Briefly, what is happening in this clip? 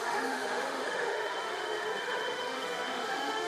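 Home-built UV flatbed printer converted from an Epson R1400, running a motor-driven feed that carries the platen tray along its rails. It is a loud mechanical whir with shifting pitch.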